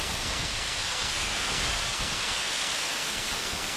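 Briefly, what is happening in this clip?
Big Gveleti waterfall: a steady rush of falling water, with uneven low rumbles of wind buffeting the microphone.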